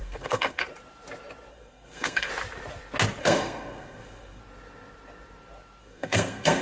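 Several sharp knocks and clatters inside a tractor cab, over a faint steady high tone, with the engine not running.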